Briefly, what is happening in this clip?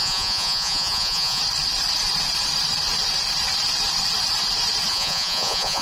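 Crickets trilling in a steady, high-pitched chorus, with a few light taps of a spoon against a metal pan.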